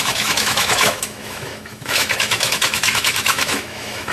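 Soapy wet cotton T-shirt scrubbed by hand, fabric rubbed against itself in quick rhythmic strokes, in three bouts with short pauses between.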